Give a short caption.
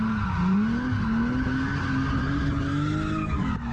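Drift car's engine heard from inside the cabin, revving up and down over and over as the car slides, with the tyres skidding and squealing.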